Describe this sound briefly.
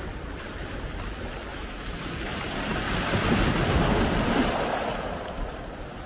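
Sea waves breaking and washing up a pebble beach and against rocks.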